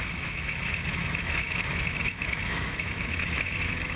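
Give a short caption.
Sport motorcycle cruising at highway speed, heard from the rider's position: a steady rush of wind and engine noise.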